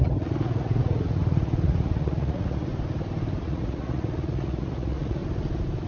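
A motor engine running steadily, a low hum with a fast even pulse that eases slightly after the halfway point. A few faint short chirps sound over it.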